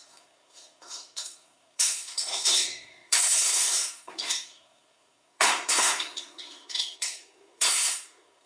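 Metal parts and hand tools clanking and clinking on a steel workbench as the bolts come out and the stainless turbo flange is taken off its aluminum purge block. There are several loud clanks, each followed by a short metallic ring.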